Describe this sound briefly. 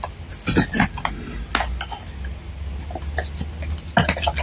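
Toy blind-box packaging being opened by hand.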